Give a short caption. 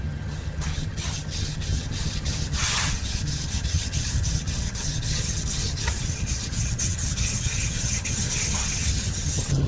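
A rag rubbing dye into the wooden top of a guitar body.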